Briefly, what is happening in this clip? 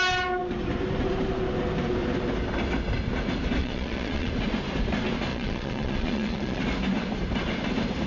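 A VL80S electric locomotive sounds its horn as it comes up and passes.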